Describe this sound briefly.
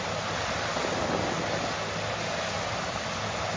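Caterpillar 6015B hydraulic mining excavator running as it digs rock, a steady low engine hum under a constant rush of wind noise on the microphone.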